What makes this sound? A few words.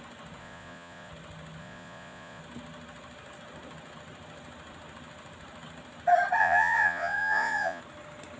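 rooster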